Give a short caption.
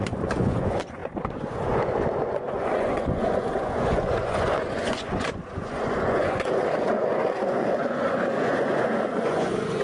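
Kick scooter's small hard wheels rolling over pavement: a continuous rattling rolling noise with sharp clicks now and then.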